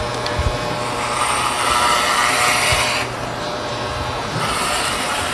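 Corded electric hair clippers with a guard comb buzzing with a steady low hum. There are two louder hissing stretches as the blades run through hair, one from about a second in and another near the end.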